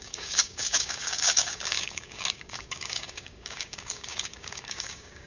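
Thin plastic bag of grated Parmesan crinkling as it is handled and opened by hand, in irregular crackles that are loudest in the first half.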